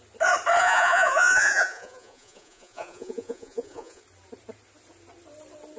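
A rooster crows once, a harsh call about a second and a half long that rises in pitch at its end, near the start. About a second later come a run of short, low chicken clucks, and a faint low call near the end.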